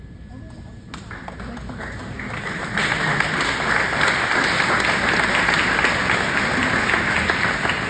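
Audience applauding. The clapping starts about a second in, swells to full strength at about three seconds, then fades near the end.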